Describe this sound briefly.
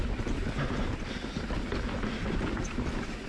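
Kona Process X full-suspension mountain bike riding fast down rocky singletrack: a continuous clatter of tyres over dirt and rocks, with the chain and frame rattling and wind rumbling on the helmet camera's microphone.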